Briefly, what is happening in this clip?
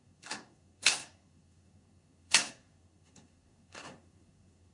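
Manual typewriter typed slowly with two fingers.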